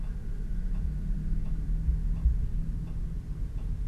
Soundscapes > Indoors
Indoor mic comparison : Rycote OM-08 vs Clippy EM272 – OM-08 version. For my friend Nico and all of you who might be interested, here is a microphone comparison between Rycote OM-08 and Micbooster Clippy EM272. This is the OM-08 version, recorded in a quiet bedroom of a modern flat, with double glazing windows, while kids were running upstairs,. The pulse noise is a Maneki Neko (Japanese cat doll moving its arms, symbolizing good fortune in several Asian cultures). Mics were placed about 36cm apart. Recorded with zoom H5Studio at its full gain.